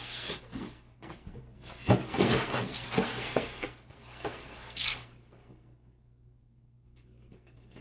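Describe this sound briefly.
Hand rubbing and scraping of paste-the-wall wallpaper being pressed and smoothed onto the wall around a window frame, with paper rustling in irregular strokes.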